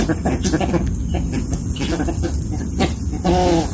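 A flock of American white ibis feeding close by, giving a steady patter of short, low grunting calls.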